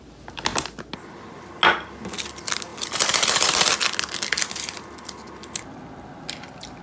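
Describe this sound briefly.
A metal fork clinking and scraping on a ceramic plate while instant noodles are mixed, with scattered clicks.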